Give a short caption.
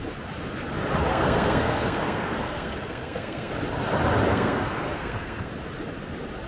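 Small sea waves breaking and washing up a sandy beach.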